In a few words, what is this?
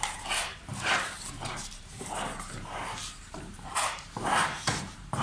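glue spreader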